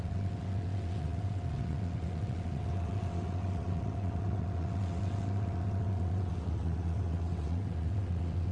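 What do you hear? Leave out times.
A lobster boat's engine running steadily while underway, a constant low drone with a faint higher whine through most of it, over the wash of water along the hull.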